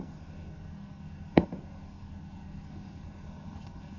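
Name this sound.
bang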